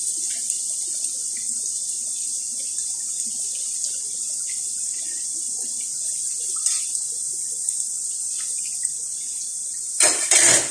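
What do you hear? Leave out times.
Bitso dough twists deep-frying in hot oil in a pan: a steady high sizzle with scattered crackles and pops.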